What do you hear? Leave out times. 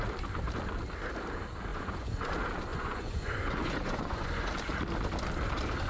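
Mountain bike running fast down a dirt trail: a steady rush of wind on the microphone over knobby tyres rolling on dirt, with many short knocks and rattles as the bike hits bumps.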